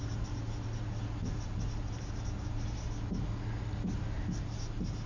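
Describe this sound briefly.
Marker pen writing on a whiteboard: faint, irregular short strokes and taps as the letters are formed, over a steady low hum.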